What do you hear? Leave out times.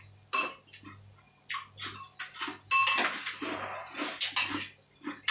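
Metal spoon and fork clinking and scraping against a ceramic bowl of curry noodles while eating. About a dozen sharp clinks come at uneven intervals.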